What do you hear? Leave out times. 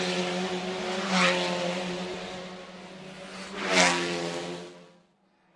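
Racing touring cars passing one after another at full throttle, their engines revving up and down through the gears. The passes swell and fade.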